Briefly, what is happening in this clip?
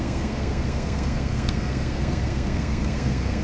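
Cabin noise inside a 2008 Gillig Phantom transit bus cruising at freeway speed: its Cummins ISL diesel runs at a steady drone mixed with tyre and road noise.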